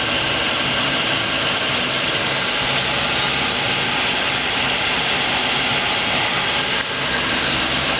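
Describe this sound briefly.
2009 Dodge Charger's Hemi V8 idling steadily.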